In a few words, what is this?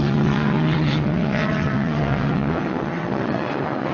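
race car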